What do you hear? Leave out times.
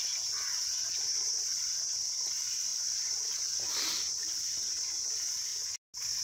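Water buffalo being milked by hand: streams of milk squirt into a steel bucket, under a steady high-pitched chorus of crickets.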